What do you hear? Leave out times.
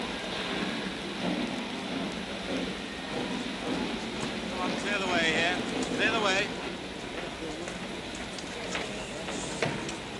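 Steam locomotive blowing off steam, a steady hiss under a crowd's murmur.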